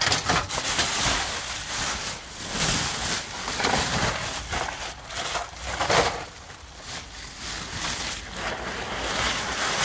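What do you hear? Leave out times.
Plastic bags and plastic packaging film rustling and crinkling, with many short crackles, as hands rummage through them.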